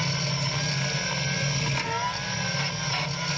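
Caterpillar 297C compact track loader's diesel engine running steadily under load as its front-mounted hydraulic bush hog cuts through brush. A higher whine dips and recovers, and there are a few sharp knocks from the cutting.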